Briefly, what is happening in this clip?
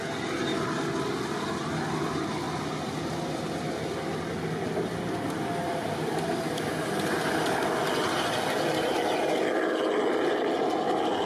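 G-scale model trains rolling on outdoor track.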